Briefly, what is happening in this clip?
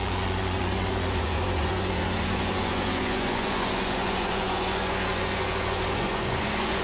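Dodge Ram's Cummins diesel engine idling steadily.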